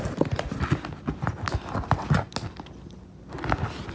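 Irregular taps, scrapes and rustles of a cardboard shipping box being handled and worked at with a small slicer blade. After a brief lull there is another cluster of knocks near the end.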